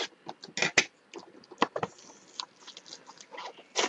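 Clear plastic wrap crinkling and cardboard trading-card boxes being handled: a run of irregular rustles and clicks, loudest near the start and again near the end.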